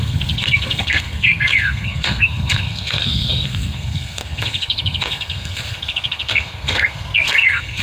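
A hoe chopping and scraping into dry soil and grass, a sharp knock every fraction of a second, while a bird chirps in rapid high trills with a few short falling calls.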